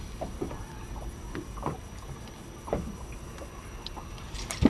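Small waves lapping and knocking against a bass boat's hull, irregular knocks about once a second over a low rumble of wind and water, with the loudest knock about four and a half seconds in. The sound cuts off briefly near the end.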